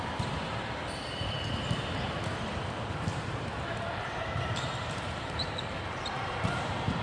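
Volleyballs being hit and bouncing on the gym floor: sharp slaps at irregular intervals, a handful over several seconds, over steady chatter of players.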